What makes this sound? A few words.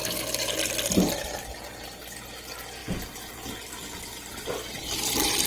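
water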